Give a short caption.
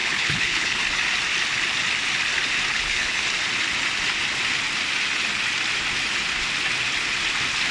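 Small waterfall: a thin stream of water falling down a rock face and splashing into a shallow pool, a steady, even hiss.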